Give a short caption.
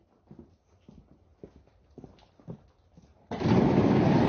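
Sectional garage door rolling shut.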